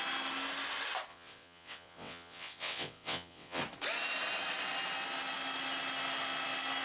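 Cordless drill-driver running in reverse, backing screws out of the timber face board of a concrete lintel's formwork. A short run stops about a second in, followed by a few light clicks and knocks as the driver is moved to the next screw, then a second, longer steady run.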